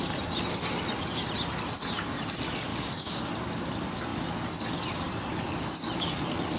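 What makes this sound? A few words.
bird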